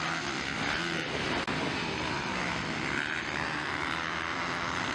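Several motocross bikes' engines revving hard as they race past, the pitch rising and falling with the throttle.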